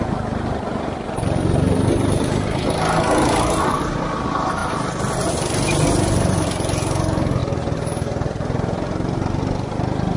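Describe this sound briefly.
Go-kart's small engine running hard beneath the driver, its pitch rising and falling as it revs up and eases off several times through the corners and straights.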